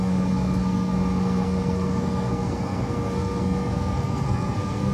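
Jet airliner's engines and rolling rumble heard from inside the cabin on the runway before takeoff: a steady loud noise with a low rumble and a few steady humming tones.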